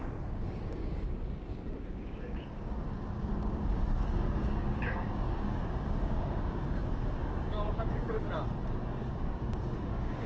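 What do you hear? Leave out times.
Double-stack container freight train running past, a steady rumble of its cars on the rails.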